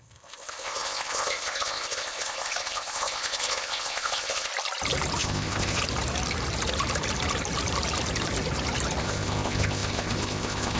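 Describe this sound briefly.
Water trickling and pouring steadily.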